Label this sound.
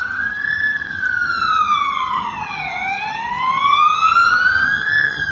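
fire engine siren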